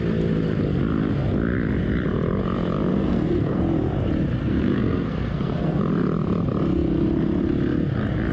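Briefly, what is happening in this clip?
Off-road dirt bike engine ridden hard on a trail, running without a break, its note rising and falling with the throttle.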